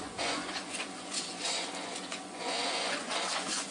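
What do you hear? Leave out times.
Rustling and crinkling of polystyrene packing peanuts and a cardboard box being handled, with irregular clicks and scrapes throughout over a faint steady hum.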